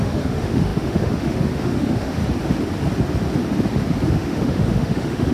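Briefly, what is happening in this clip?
Steady rushing of a rain-swollen river pouring over a low weir.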